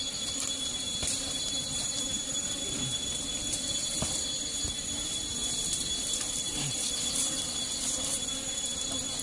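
Steady high-pitched drone of forest insects, with a few faint taps and rustles as pieces of butchered meat are handled on banana leaves.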